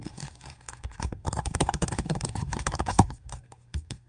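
Rapid typing on a computer keyboard, a quick run of keystrokes, followed by a few separate clicks near the end.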